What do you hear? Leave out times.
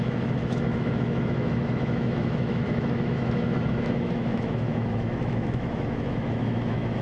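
Inside the passenger car of a Chizu Express HOT7000-series diesel multiple unit running at speed: a steady drone from the diesel engines with a few held tones over it, under continuous rail and wheel noise.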